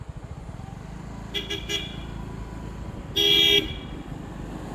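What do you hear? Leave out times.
A vehicle horn gives three quick toots.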